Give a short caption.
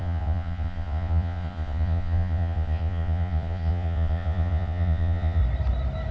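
Norfolk Southern diesel freight locomotives passing, a steady low engine rumble with wheels rolling on rail and thin high tones that drift slowly up and down.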